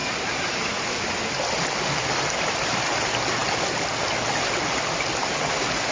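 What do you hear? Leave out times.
Shallow river water rushing and splashing steadily over rock ledges and between boulders, a small cascade.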